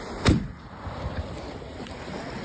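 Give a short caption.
Aerial firework shell, a chrysanthemum: a sharp thump as it launches.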